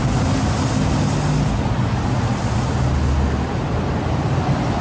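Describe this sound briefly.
Front-loader garbage truck's engine accelerating as it passes, over traffic and tyre noise on a wet road.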